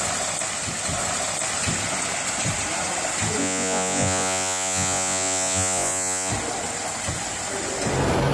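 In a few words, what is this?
filter press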